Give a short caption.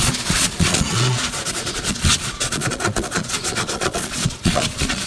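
Paper towel rubbing and wiping the exposed body of a single-handle kitchen faucet with its spout removed.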